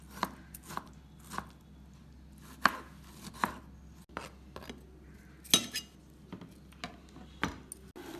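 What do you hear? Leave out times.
Kitchen knife dicing tomatoes on a plastic cutting board.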